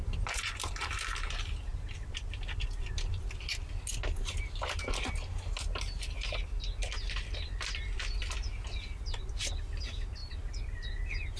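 Small red box handled in the hands: scattered light clicks and rustles, irregular and short, over a steady low rumble.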